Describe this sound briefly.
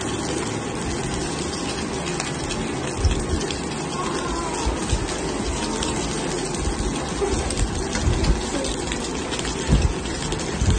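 Sardine-and-egg patties frying in shallow oil in a nonstick pan, a steady sizzle, with a metal spatula scraping and pressing in the pan now and then.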